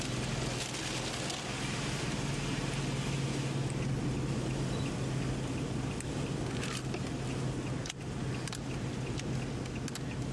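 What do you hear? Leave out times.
Strong wind rushing over the microphone close to a large tornado, with a steady low hum beneath it. Scattered sharp clicks and cracks run through it.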